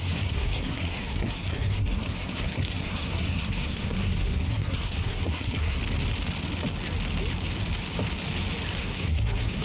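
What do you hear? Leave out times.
Rain on a moving car heard from inside the cabin: a steady hiss of rain and wet tyres over the car's low road rumble, with a couple of louder bumps.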